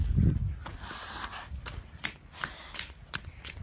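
A low rumble, then a run of short sharp clicks or taps, about two to three a second, growing more frequent in the second half.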